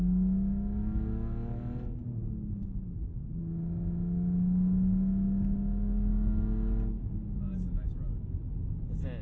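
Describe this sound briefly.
BMW E46 330xi's 3.0-litre straight-six with eBay headers and a muffler delete, heard loud inside the cabin while driving: the exhaust note climbs in pitch as it pulls, falls away at each gear change or lift, and holds steady between, several times over.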